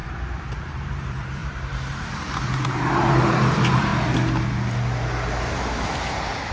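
Motor vehicle noise: a steady low engine hum, with a vehicle passing that swells about three seconds in and fades away over the next few seconds.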